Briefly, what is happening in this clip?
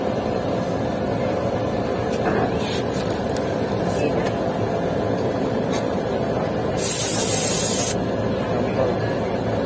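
Steady rumble of a tour bus driving, heard from inside the passenger cabin.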